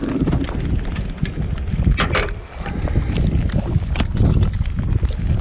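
Wind buffeting the microphone on a small open boat, with scattered knocks and rustles from hands handling a hooked fish and tackle, and a brief sharper rattle about two seconds in.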